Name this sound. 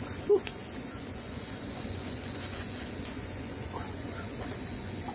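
pouring water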